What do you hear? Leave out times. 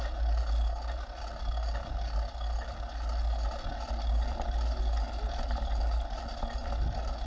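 Wind rushing over a bike-mounted action camera's microphone as a mountain bike rolls fast down a dirt and gravel track, with tyre rolling noise and scattered knocks and rattles of the bike over bumps.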